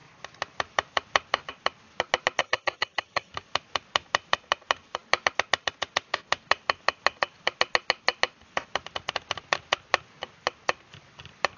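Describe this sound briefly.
Large knife chopping garlic on a wooden cutting board.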